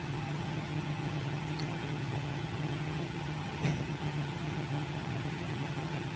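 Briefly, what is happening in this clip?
Steady low background hum.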